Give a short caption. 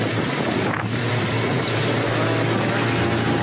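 An engine running steadily at an even speed, a continuous low hum with a few faint clicks over it.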